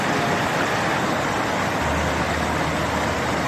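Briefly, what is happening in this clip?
Rocky mountain stream rushing over boulders in small cascades: a steady, loud rush of white water.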